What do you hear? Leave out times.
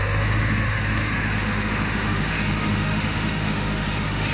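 Turbocharged Kubota tractor diesel engine running steadily.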